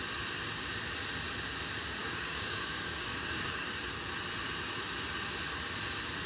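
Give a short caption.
Blackburn Buccaneer S.2's twin Rolls-Royce Spey turbofans running steadily as the jet taxis, a loud jet whine with a high-pitched ringing tone over a broad rush.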